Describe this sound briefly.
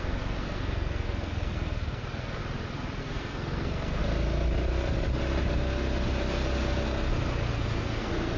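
Honda Forza 350 scooter on the move: its single-cylinder engine running under a dense rush of riding wind on the microphone, the engine note swelling louder in several stretches.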